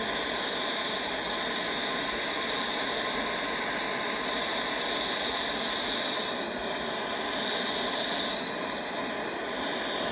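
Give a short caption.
Handheld gas torch flame hissing steadily as it heats sterling silver in a crucible.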